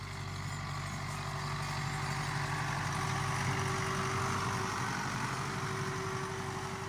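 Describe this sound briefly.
Fiat/New Holland 640 tractor's diesel engine running steadily under load while pulling a disc harrow through the soil.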